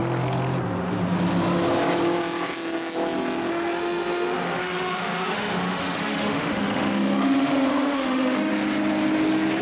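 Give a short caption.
Historic race cars passing in a close stream through a corner, their engines running hard at high revs. Several engine notes overlap, and the pitch rises and falls as each car goes by.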